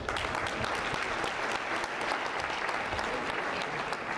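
Audience applauding, a dense even clatter of many hands clapping that eases a little near the end.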